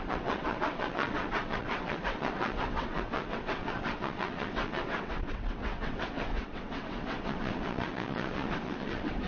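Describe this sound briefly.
A steam-hauled train in motion, heard from a carriage window: the steady, loud rumble and clatter of wheels on rail, with fast, even rhythmic beats running through it.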